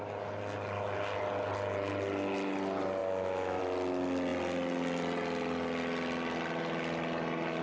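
Aerobatic biplane's propeller engine getting louder as it makes a low pass, its pitch dropping as it goes by about three and a half seconds in, then holding a steady note as it pulls up into a climb.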